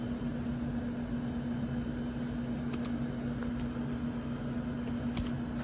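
A steady low machine hum holding one pitch, with a low drone beneath it, and two faint clicks about three and five and a half seconds in.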